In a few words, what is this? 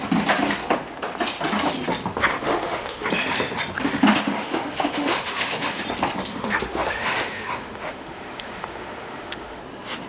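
puppy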